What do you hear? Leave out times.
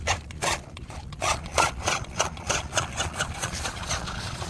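Toy RC rock-crawler trucks driving over loose sand: a steady low motor drone under short scraping bursts from the tyres in the sand.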